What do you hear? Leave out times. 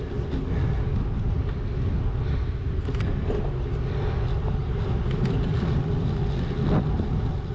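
Wind buffeting the microphone of a camera on a moving bicycle, a steady low rumble, with road traffic running alongside.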